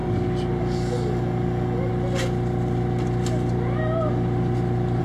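A steady mechanical hum made of several fixed tones, with a few faint, short rising-and-falling calls in the middle and a few light clicks.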